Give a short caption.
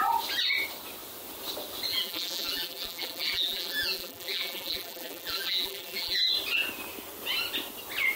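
Small birds chirping faintly: many short, high calls scattered throughout, some of them quick falling whistles.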